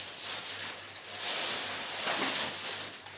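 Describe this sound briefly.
Plastic grocery bags rustling and packed groceries being handled as a shopping cart is unloaded, in irregular crinkling bursts with small knocks.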